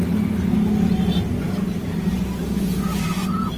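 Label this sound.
bird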